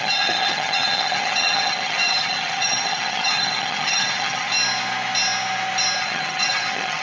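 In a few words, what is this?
model train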